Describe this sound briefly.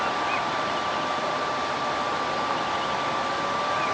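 Woodland ambience built as a soundscape: a steady hiss with a constant high held tone and a lower tone that slowly wavers up and down.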